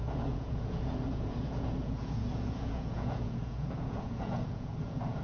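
Steady rumble of a moving local electric train heard from inside the carriage: wheels running on the rails, with a few faint clicks over the rail joints.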